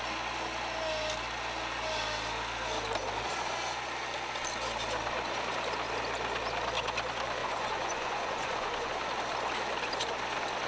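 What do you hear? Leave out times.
Diesel engine of heavy earthmoving machinery running steadily, with scattered metallic clanks.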